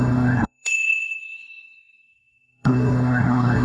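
A motorcycle engine runs steadily at road speed, with a short rising-and-falling siren whoop. The sound then cuts out abruptly, and a single bell-like ding rings and fades for nearly two seconds over silence. About three seconds in, the engine returns with two more quick police-siren whoops.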